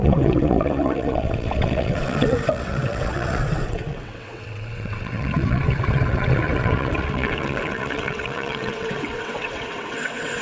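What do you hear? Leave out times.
Scuba diver's regulator underwater.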